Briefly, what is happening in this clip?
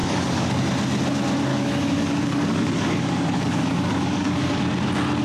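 Canadian Pacific unit grain train rolling past close by.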